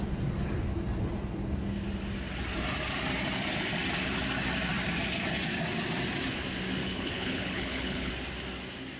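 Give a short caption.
Train running.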